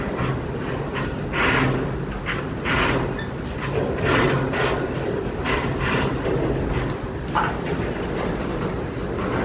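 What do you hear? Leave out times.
CSX freight train rolling past: a steady low rumble of cars on the rails, with repeated irregular bursts of high-pitched metallic scraping from the wheels.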